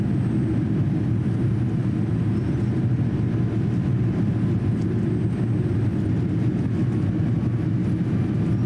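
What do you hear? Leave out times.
Steady cabin noise of a Boeing 787-8 airliner in flight: a deep, even rush of airflow and engines.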